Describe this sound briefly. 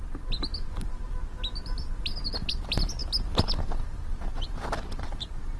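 Baby chicken chick peeping: short, high-pitched peeps in quick runs of three or four, with brief pauses between the runs.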